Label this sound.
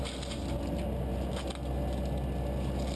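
brush mulcher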